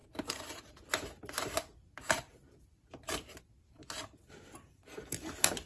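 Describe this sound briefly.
Cardboard packaging being cut with a box cutter and pulled about by hand.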